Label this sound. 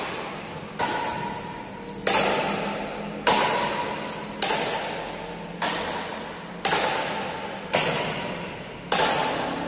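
badminton racket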